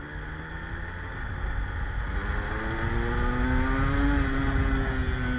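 Motorcycle engine pulling along in a low gear, its pitch rising steadily for a few seconds and then easing off slightly about three and a half seconds in, over a low rumble of wind noise on the microphone.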